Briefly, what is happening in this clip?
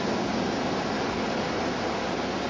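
Surf washing onto a pebble beach.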